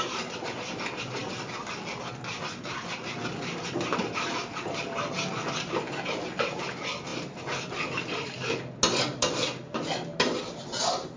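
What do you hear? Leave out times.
Metal spatula scraping and stirring around a wok in repeated strokes, pushing red curry paste through coconut cream as it is fried with no oil.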